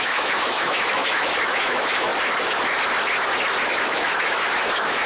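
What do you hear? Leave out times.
Audience applauding: a few scattered claps.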